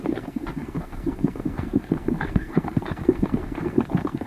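Many overlapping footsteps of a group jogging together on gravel and grass, quick and irregular.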